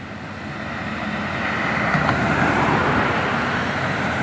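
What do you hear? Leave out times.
Road vehicles passing one after another.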